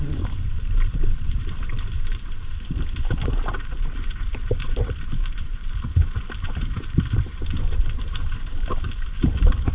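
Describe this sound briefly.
Underwater sound picked up through an action camera's waterproof housing: a muffled, steady low rumble of moving water with irregular small clicks and crackles throughout.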